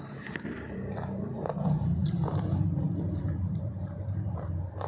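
Biting into ayam geprek (smashed fried chicken) with a sharp crunch at the start, then close-up chewing with scattered crackles, over a steady low rumble.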